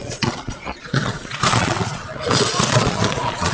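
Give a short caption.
Rustling and light clicks of a clip-on microphone being handled as it is fitted behind the ear, with faint voices under it.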